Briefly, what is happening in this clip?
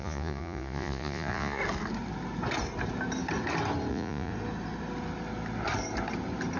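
Excavator engine running steadily while the bucket digs and scoops soil.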